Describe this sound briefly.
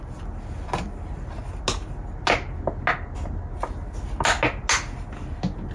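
Household handling sounds at a bathroom washbasin.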